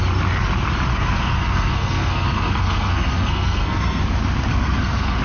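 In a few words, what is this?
crow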